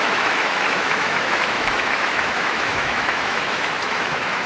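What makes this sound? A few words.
audience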